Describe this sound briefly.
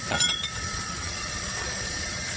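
Metal parts clinking and clicking as a machine's circular cutting blade, its flange and screws are taken off and set down on a metal surface. A dozen or so sharp clinks come in small clusters.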